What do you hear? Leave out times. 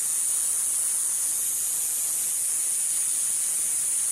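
Male citrus cicada (Diceroprocta apache) singing with its tymbals.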